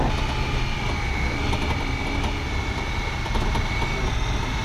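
Honda Pioneer side-by-side UTV running as it drives, heard from on board: a steady engine and drivetrain rumble, with a thin steady high whine through the middle of the clip.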